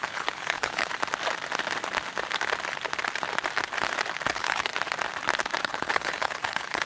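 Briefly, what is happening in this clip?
Steady rain falling: a dense, even patter of drops on the tent fly and the grass around it.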